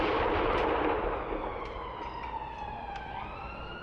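A 105 mm light gun fires a blank salute round right at the start, its boom rolling and echoing away over the next couple of seconds. A siren wails in the background, its pitch sinking slowly and then rising again near the end.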